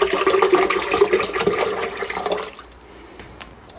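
Water pouring from a plastic bottle into a Vitamix blender jar, a steady splashing stream that stops abruptly about two and a half seconds in, followed by a few faint clicks.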